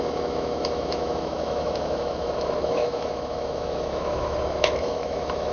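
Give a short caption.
Handheld electric massager running with a steady motor hum as it is worked over a person's upper back.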